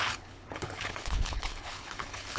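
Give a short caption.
Paper envelope crinkling and rustling as it is handled, in irregular sharp crackles.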